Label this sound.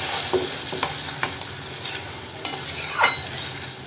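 sizzling pan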